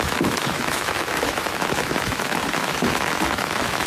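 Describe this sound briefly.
Steady rainfall: a constant hiss of rain with many individual drops ticking close by, the level even throughout.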